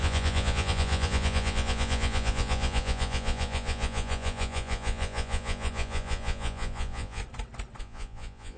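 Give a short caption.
Diesel tractor engine running with a fast, even chugging beat.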